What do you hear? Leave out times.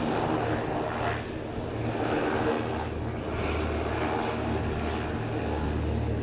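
Passenger hovercraft running at speed over the water: a steady drone from its twin ducted propellers and engines.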